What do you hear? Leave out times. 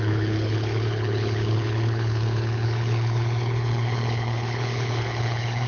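Case farm stock tractor's diesel engine running flat out under heavy load while pulling a weight-transfer sled.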